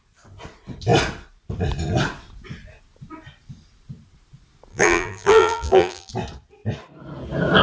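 Yellow Labrador barking warily at a watermelon, in short separate barks: one about a second in, a couple more just after, then a louder quick run of barks around five to six seconds in.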